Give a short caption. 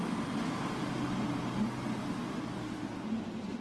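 A CPH railmotor passing close by.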